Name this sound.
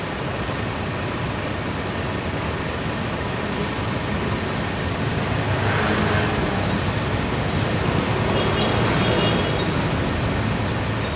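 road traffic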